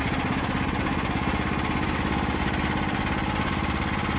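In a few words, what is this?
sawmill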